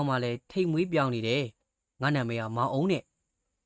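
Only speech: a narrator reading a Burmese audiobook aloud, in short phrases with brief pauses between them.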